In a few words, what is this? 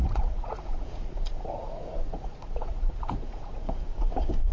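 fish splashing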